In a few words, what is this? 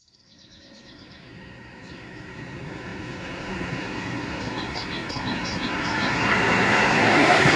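car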